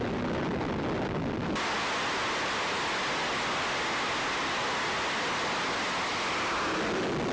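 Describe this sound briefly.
Steady wind and low rumble across a carrier flight deck.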